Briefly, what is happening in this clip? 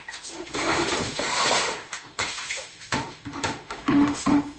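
A stiff broom scrubbing a wet, detergent-soaked cement floor in rapid back-and-forth strokes.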